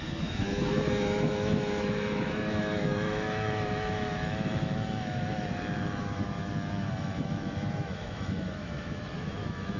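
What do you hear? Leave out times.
Quad bike (ATV) engine running hard and revving, its pitch rising and falling with the throttle as it climbs and turns.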